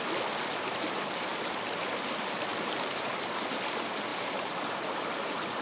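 Shallow river water rushing steadily over and between boulders, a constant even hiss with no break.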